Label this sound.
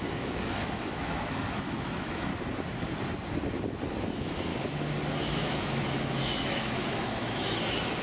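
metro train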